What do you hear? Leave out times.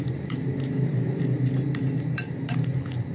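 A spoon stirring a mayonnaise-dressed salad of shredded cabbage, carrot and corn in a glass bowl, clinking against the glass now and then. The clinks come at uneven intervals over a steady low hum.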